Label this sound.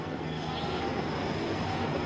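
diesel train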